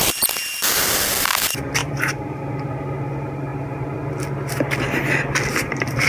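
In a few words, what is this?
welder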